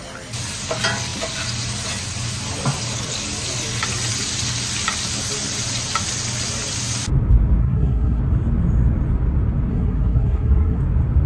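Tomahawk steak sizzling in a frying pan as it is basted with a spoon. About six and a half seconds in, this cuts off to the steady low rumble of a car driving on an expressway.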